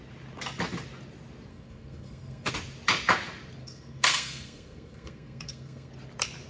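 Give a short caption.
Cordless drill-driver run in many short bursts, several in quick runs, driving and snugging down the valve body bolts on a 4L60E automatic transmission.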